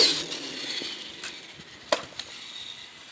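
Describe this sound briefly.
Radio-controlled monster truck driving on an asphalt driveway: a steady hiss of motor and tyres rolling on the pavement.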